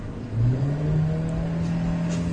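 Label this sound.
race car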